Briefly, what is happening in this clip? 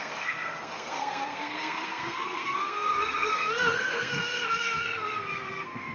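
Electric RC speed boat with a Leopard 4074 brushless motor, whining at speed.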